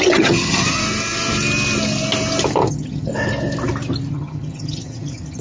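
Water poured from a plastic jug into a bucket of water, then splashing and swishing as hands work in the bucket to wash hair, loudest in the first half. A faint steady hum runs underneath.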